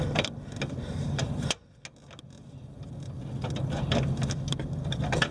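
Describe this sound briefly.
Light clicks and scrapes of fingers working a bolt on a Yamaha Majesty YP400 front fork, trying to start its thread by hand, over a steady low hum.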